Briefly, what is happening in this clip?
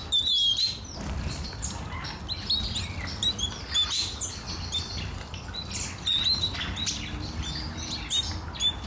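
A colony of small aviary finches chirping and twittering: many short, high calls overlapping all through, with frequent sharp clicks.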